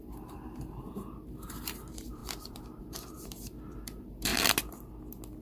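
Trading cards and a thin clear plastic card sleeve being handled: light clicks and rustles, with one louder rustle of the plastic about four and a half seconds in.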